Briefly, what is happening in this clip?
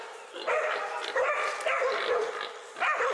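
Several young hog dogs baying a wild hog they hold at bay: a continuous chorus of overlapping barks, rising and falling in quick surges without a pause.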